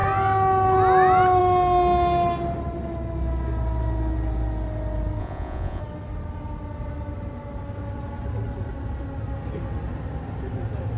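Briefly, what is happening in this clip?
Fire engine siren winding down in one long, slowly falling wail.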